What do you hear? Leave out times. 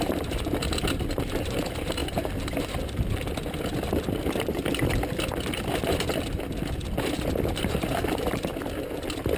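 Mountain bike rolling over a rocky trail: steady tyre and drivetrain rattle with irregular sharp knocks as the bike clatters over stones.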